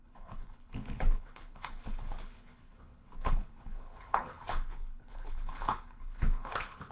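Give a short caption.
Cardboard trading-card hobby box being handled and opened and foil card packs lifted out of it.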